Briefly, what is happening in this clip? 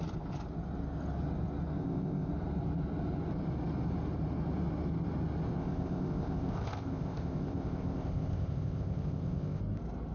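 Toyota HiAce campervan driving, its engine and road noise heard from inside the cab.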